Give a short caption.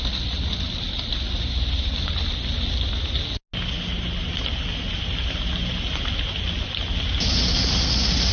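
Steady rain falling on forest leaves and leaf litter, with scattered drops ticking.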